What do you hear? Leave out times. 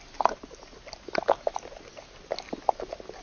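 Golden retriever eating freeze-dried meat pieces moistened with pet milk.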